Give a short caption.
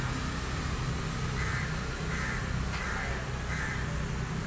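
Crows cawing.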